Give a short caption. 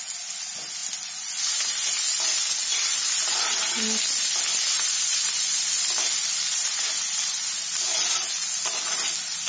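Diced onion sizzling in hot oil in a frying pan, stirred with a spoon.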